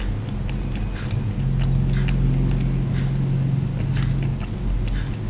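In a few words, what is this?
hum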